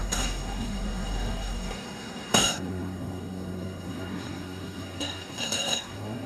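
Glass jar and glass lid clinking against metal tongs and a metal wire cooling rack as they are lifted out of hot water and set down: a light clink near the start, a louder one about two and a half seconds in, and a quick run of clinks between five and six seconds.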